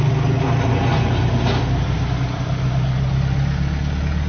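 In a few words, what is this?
engine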